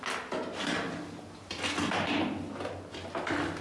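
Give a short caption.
Footsteps crunching and scuffing on loose rock inside a mine tunnel, at an uneven walking pace, each step fading quickly in the rock-walled passage.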